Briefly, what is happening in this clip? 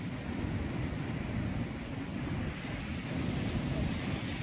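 Wind rumbling on the microphone over the steady rush of sea waves breaking on a shallow reef.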